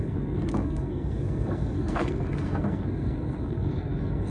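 Gill net hauled by hand into a small wooden boat, with a few light splashes and drips of water off the net over a steady low rumble.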